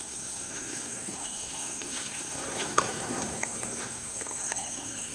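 Steady high-pitched trilling of insects in the field, with a few faint clicks, the sharpest a little past halfway.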